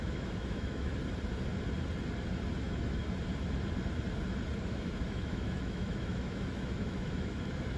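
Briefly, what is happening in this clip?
Road and engine noise inside a moving car's cabin, a steady rumble that eases slightly as the car slows toward a rail crossing.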